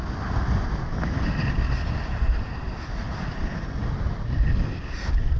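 Strong, gusty wind buffeting an action-camera microphone in an irregular low rumble, over the rush and splash of surf white water.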